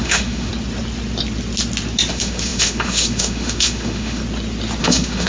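Crab legs being cracked and picked apart by hand: scattered, irregular soft clicks and crackles of shell, with wet chewing and smacking of mouths close to the microphone.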